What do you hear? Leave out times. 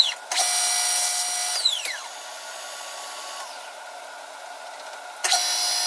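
A handheld power drill runs in short repeated bursts, about ten in all.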